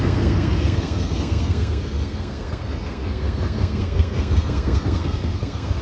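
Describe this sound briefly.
Freight train of tank cars and covered hoppers rolling past at speed: a steady rumble of steel wheels on rail.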